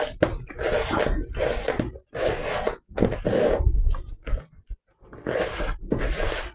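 Hands mixing crumbly scone dough in a plastic mixing bowl: rustling, scraping strokes in repeated short bouts with brief pauses between.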